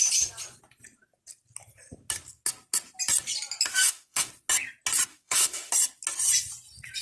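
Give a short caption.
Close-up eating sounds: irregular wet chewing and lip-smacking clicks, with a metal spoon clinking now and then.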